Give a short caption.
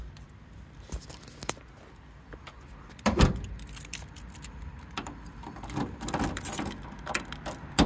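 Getting out of a Piaggio Ape 50.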